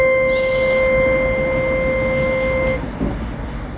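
A held piano chord ringing on in even octave-spaced tones, fading slowly and cut off about three seconds in when it is damped.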